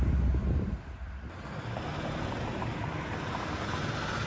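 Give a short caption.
Trucks and road traffic.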